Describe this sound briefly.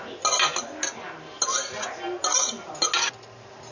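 A utensil scooping cooked ground turkey out of a pan.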